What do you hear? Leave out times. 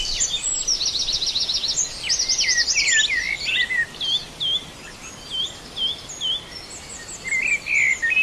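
Songbirds singing.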